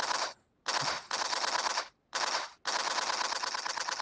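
Recorded automatic machine-gun fire played as a sound cue, in several short bursts a fraction of a second apart and then a longer burst near the end. It is the show's signal that the daily tactical pop quiz is starting.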